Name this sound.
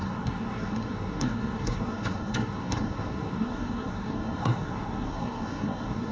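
keyboard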